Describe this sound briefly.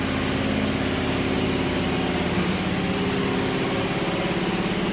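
Steady mechanical drone of a running motor and fan, a low hum that wavers slightly in pitch over a constant rushing noise.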